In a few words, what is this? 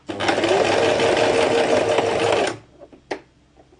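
sewing machine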